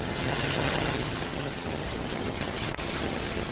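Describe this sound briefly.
Onboard sound of an E-flite UMX Turbo Timber's electric motor and propeller in flight.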